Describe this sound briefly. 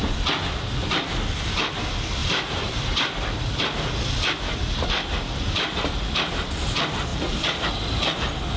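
Steam-hauled passenger train heard from a carriage window: wheels clacking in a steady rhythm over rail joints, with a hiss of steam.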